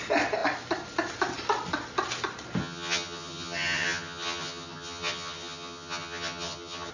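Quick scratches and taps of pens writing on paper, several a second, with paper being handled, and a brief louder rustle of sheets about three and a half seconds in.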